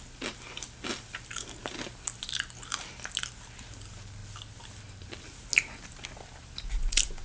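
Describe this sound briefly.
Potato chips crunched and chewed close to the microphone.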